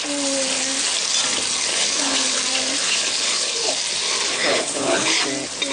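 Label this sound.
frying food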